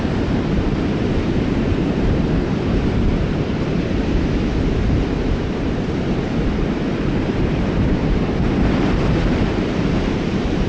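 Surf breaking on a sandy beach, with wind buffeting the microphone in a steady low rumble. The surf swells a little louder about nine seconds in.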